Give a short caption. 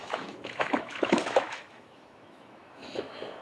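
Hooked trout splashing and thrashing at the water's surface as it is played to the net.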